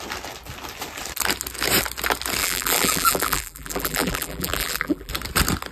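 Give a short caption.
A steady rushing noise.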